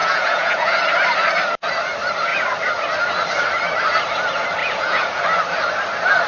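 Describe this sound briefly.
A large flock of snow geese calling all at once: a dense, continuous din of overlapping high honks with no break between calls.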